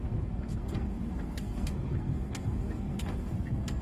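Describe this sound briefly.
Car driving in rain, heard from inside.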